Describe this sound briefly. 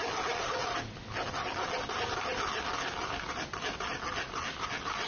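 Steel spoon scraping and pressing blended tomato pulp through a stainless steel mesh strainer.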